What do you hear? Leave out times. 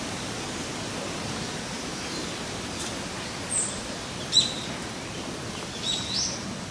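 Steady outdoor background hiss with a few short, high bird chirps scattered through it, and a couple of soft low thuds.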